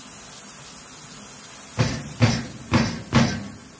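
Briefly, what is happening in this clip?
PrimeWeld Cut60 plasma cutter hissing as it cuts 1-inch steel plate.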